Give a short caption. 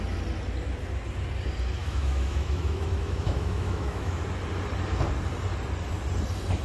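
Heavy diesel earthmoving machinery running: a loud, steady low rumble.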